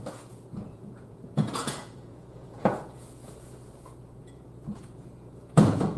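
Clatter of dishes and cutlery: a plate and fork being picked up and handled, a few separate sharp clinks and knocks, the loudest one near the end.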